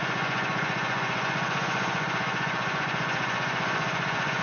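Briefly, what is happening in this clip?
Gas engine of a Woodland Mills portable bandsaw mill running steadily as its band blade saws through a large fir log.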